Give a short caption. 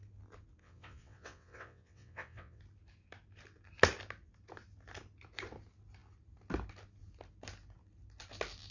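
Small cardboard boxes and plastic packaging being handled and opened: scattered sharp clicks and taps of cardboard, with a few short spells of tearing and crinkling.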